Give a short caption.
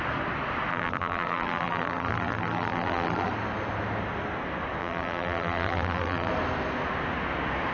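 Steady street-traffic noise from the road alongside: a continuous loud rushing hiss over an uneven low rumble.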